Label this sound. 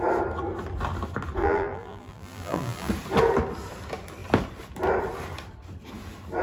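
dog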